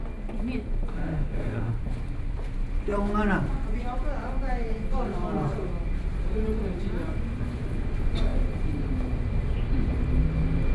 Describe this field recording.
walking In the hospital, Then out of the hospital, Binaural recordings, Zoom H4n+ Soundman OKM II